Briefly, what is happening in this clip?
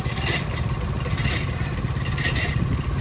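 Motor-driven sugarcane juice crusher running.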